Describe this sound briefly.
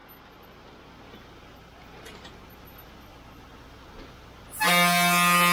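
TNSTC bus running, heard from the driver's cabin.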